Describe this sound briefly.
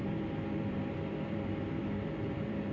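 Claas Arion 650 tractor's six-cylinder diesel engine running at a steady speed on the road, heard from inside the cab. There is no change in engine pitch, consistent with the tractor being held on cruise control.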